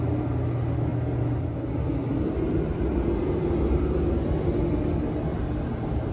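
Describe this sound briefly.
Steady low mechanical hum with a rushing air noise, typical of a room's ventilation fan or air-conditioning running.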